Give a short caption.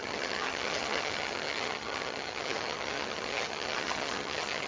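Freight cars rolling across a steel girder bridge: a steady rumble and clatter of wheels on rail.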